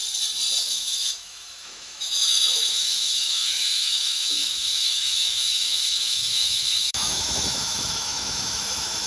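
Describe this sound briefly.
Angle grinders cutting, a steady high whine with a hissing rush.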